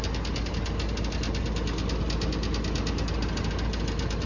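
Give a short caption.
Scania P124 truck's 12-litre six-cylinder diesel engine idling steadily, with a low rumble and fine regular clatter.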